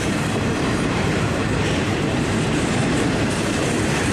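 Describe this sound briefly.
Double-stack intermodal freight cars rolling past at close range: a steady, loud rumble and clatter of steel wheels on the rails.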